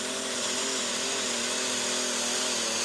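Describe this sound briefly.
Pro Stock pulling tractor's turbocharged diesel engine running flat out under load as it drags the weight sled.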